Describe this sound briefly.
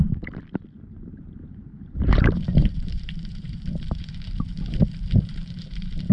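Muffled underwater sound through a diving camera's housing: water moving and gurgling, with a steady low rumble and many irregular knocks and thumps.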